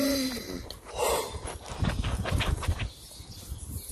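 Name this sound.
dog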